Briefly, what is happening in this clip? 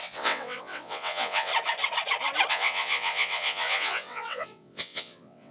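Wooden frame saw (bow saw) cutting tenon cheeks in a wooden board with quick, steady strokes, in four long runs broken by short pauses.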